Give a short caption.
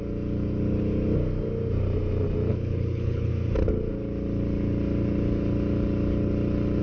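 Porsche mid-engine sports car's boxer engine and exhaust under hard driving, pulling through the gears with a short break in the sound at each of several shifts.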